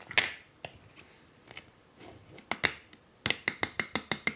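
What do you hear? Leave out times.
A metal measuring cup clinks and scrapes against glass jars and a steel mixing bowl as sugar is scooped in, with a quick run of light taps.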